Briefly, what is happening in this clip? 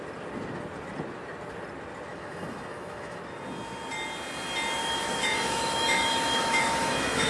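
Diesel locomotives led by a GE Dash 9-44CW pass at close range.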